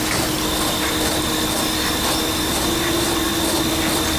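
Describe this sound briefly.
A cat licking fabric sofa upholstery.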